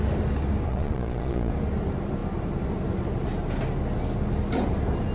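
Inside a 2018 New Flyer XD40 diesel city bus: the engine runs with a steady low hum and rumble. Two sharp knocks come near the end, about a second apart.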